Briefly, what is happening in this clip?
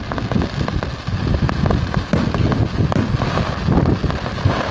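A fireworks display: a dense, continuous rattle of crackling and popping from ground fountains and aerial shells, with many sharp bangs.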